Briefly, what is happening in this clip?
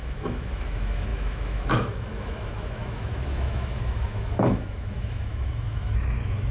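Hands handling wire connectors and a small plastic part inside an opened microwave oven.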